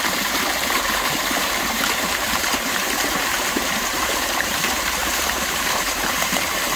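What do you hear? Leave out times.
Fountain jets splashing down into a shallow stone basin, with water spilling over the stone edge.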